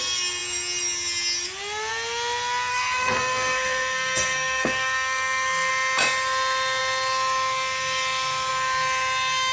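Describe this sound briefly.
Dremel rotary tool with a cutoff wheel cutting through a steel wire rack.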